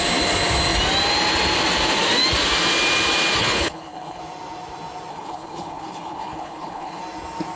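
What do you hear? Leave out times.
Corvan K18 cordless stick vacuum with its motorised spin-mop head switched on.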